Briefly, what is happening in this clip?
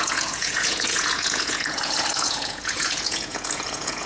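Beef stock pouring in a steady stream from a measuring jug onto chopped vegetables and sausages in a slow cooker pot: a quiet continuous trickle and splash.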